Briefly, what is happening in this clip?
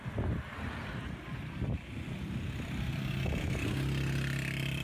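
Wind buffeting a bicycle-mounted microphone while riding, with irregular low thumps.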